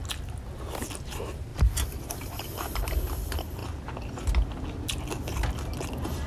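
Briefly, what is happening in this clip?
Close-up chewing of rice noodles and fresh greens, with chopsticks and a spoon clicking against a ceramic bowl again and again.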